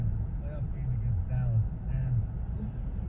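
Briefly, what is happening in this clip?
Car cabin noise while driving at highway speed: a steady low road and engine drone.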